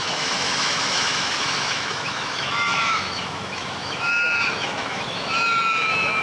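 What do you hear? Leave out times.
Outdoor river ambience.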